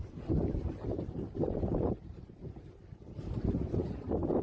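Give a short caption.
Wind buffeting a phone's microphone in a steady low rumble, with a few louder indistinct moments, from street footage shot by hand.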